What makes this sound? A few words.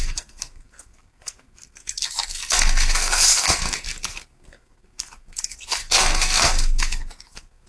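card pack wrapper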